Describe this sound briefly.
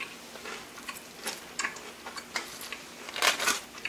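Crisp, freshly deep-fried acacia flower and crown daisy tempura being bitten and chewed: irregular sharp crunches, with a few longer runs of chewing.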